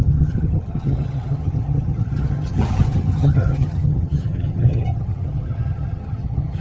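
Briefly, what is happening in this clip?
Car driving slowly, heard from inside the cabin.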